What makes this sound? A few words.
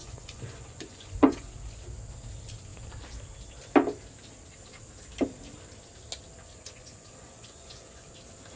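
chopsticks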